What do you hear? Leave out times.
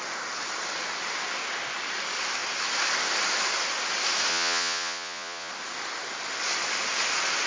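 Sea surf breaking and washing up the shore.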